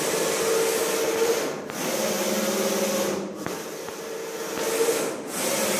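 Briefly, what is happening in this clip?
Flat-bed screen printing machine's squeegee carriage running back and forth across the screen.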